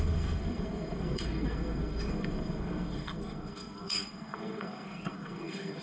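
Scattered small metallic clicks and taps of hands and tools on a motorcycle's front brake caliper as it is slackened off for a front brake pad change, with one sharper click about three and a half seconds in. A low hum underneath fades out around the same time.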